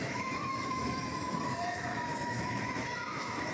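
Inflatable electric bumper cars running on an indoor rink: a steady, loud mechanical noise with a high whine that drifts slowly in pitch as the cars move.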